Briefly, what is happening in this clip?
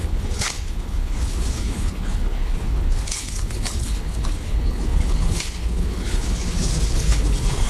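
Plastic and foam packing wrap being pulled and peeled off a soundbar, rustling and crinkling in irregular sharp crackles over a steady low hum.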